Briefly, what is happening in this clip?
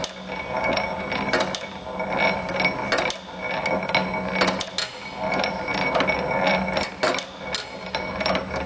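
Cast-iron valve linkage and hit-and-miss latch-out mechanism of a 1902 Globe Iron Works 8 HP engine worked over by hand.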